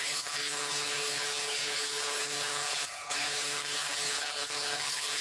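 Large Tesla coil throwing arcs: a loud, steady, harsh electric buzz with a hiss over it, briefly dipping a little past the middle.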